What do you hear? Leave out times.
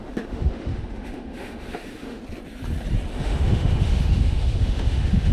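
Mountain bike riding over a dirt trail: sharp rattling clicks from the bike over rough ground.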